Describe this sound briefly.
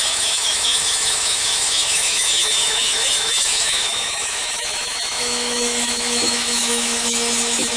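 Handheld rotary tool running at high speed, its bit grinding a small plastic part to thin it: a steady high whine over a grinding hiss.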